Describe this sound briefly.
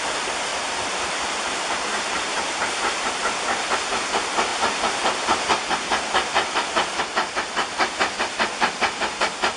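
Steam locomotive working a train.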